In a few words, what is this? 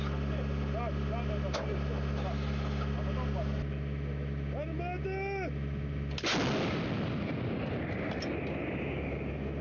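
howitzer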